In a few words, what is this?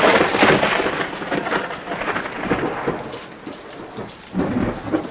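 thunderstorm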